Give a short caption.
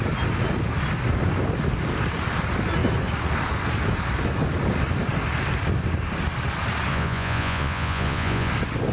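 Massey Ferguson 3000-series tractor's diesel engine running steadily as it pulls a plough through the soil, with wind buffeting the microphone.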